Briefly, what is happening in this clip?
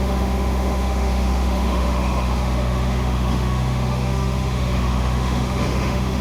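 Diesel engines of a JCB 3DX backhoe loader and a farm tractor running while they work the pit.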